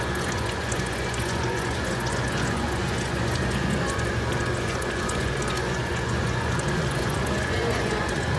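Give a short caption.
Chicken wings simmering in a thickened Sprite, soy and oyster sauce in a pan: a faint, steady crackle of many small bubbles popping.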